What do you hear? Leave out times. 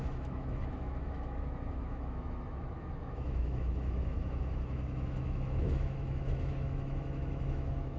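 Dennis Trident 2 double-decker bus on the move, its diesel engine and drivetrain heard from the upper deck. The engine note steps up and down a few times, with a few rattles from the bodywork.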